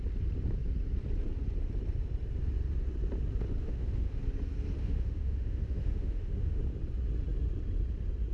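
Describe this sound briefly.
Motorcycle engine running under way, heard from on the bike.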